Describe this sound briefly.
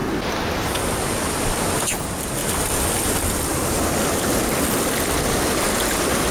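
Shallow seawater washing and sloshing over a rocky shore.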